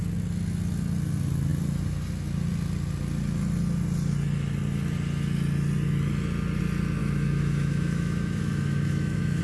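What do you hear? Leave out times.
Large lawn mower's engine running steadily: a low drone with a thin, steady higher whine over it.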